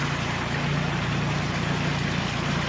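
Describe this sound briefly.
Water rushing steadily through a concrete spillway, a constant loud rush with a low hum beneath it.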